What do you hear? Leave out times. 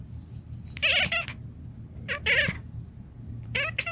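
Scottish Fold cat chattering.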